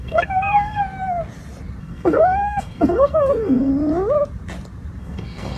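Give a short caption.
A golden kitten meowing, a series of drawn-out, wavering meows that rise and fall in pitch.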